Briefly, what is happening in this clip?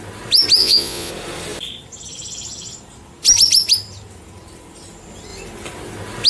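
Siri-siri songbird calling.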